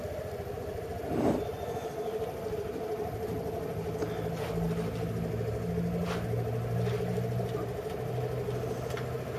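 Motorcycle engine running at low speed as the bike creeps along, its deeper note coming up about three and a half seconds in and easing off near the end, over a steady hum. A brief louder noise sounds once, a second in.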